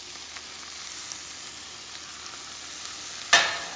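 Drumstick leaves sizzling steadily in a hot frying pan, with a sudden loud clatter of a metal spatula against the pan near the end.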